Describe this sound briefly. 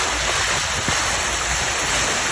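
Steady splashing of water from a tiered outdoor fountain, with wind rumbling on the microphone.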